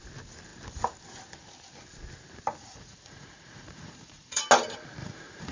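Knife slicing through a cooked tomahawk steak on a wooden cutting board, with a few light knocks of the blade on the board. About four and a half seconds in comes a louder, sharper clack as the knife is set down on the board.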